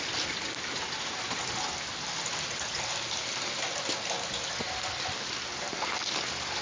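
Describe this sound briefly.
Steady rain hissing and pattering on puddles and a flooded, muddy lane.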